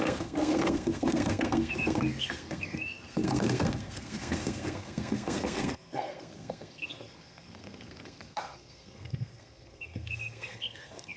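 Rustling and scraping of RV hookup hoses being handled, including a corrugated sewer hose rubbing against the trailer's metal side, for about six seconds, then much quieter. Birds chirp briefly several times throughout.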